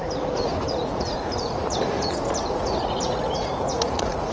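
A songbird singing a long run of short, high chirps, about two or three a second, over a quiet outdoor background.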